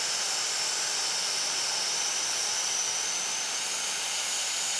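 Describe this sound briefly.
Fan-shaped pyrotechnic stage fountain burning, its three jets of sparks giving a steady, even hiss.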